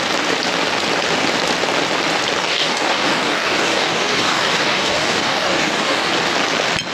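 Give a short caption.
Rain falling steadily.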